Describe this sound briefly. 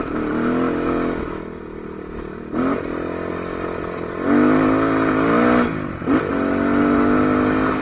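AJP dirt bike's engine pulling along a rough dirt track, its pitch rising and dropping back several times as the throttle is opened and eased off. A few short knocks and rattles come from the bike jolting over bumps.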